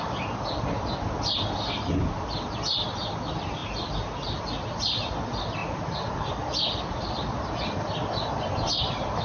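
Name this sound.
songbird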